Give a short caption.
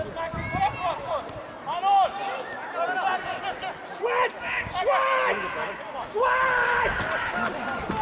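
Footballers shouting calls to each other across an open pitch during play.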